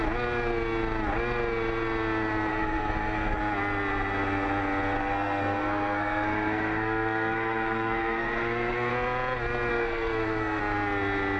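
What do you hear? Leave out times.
Motorcycle engine ridden hard on track, heard from on board.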